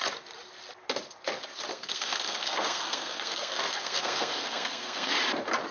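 Cardboard and plastic wrap being torn open and pulled off a shipped car bumper: a few sharp rips at the start, then a long stretch of steady crinkling and rustling.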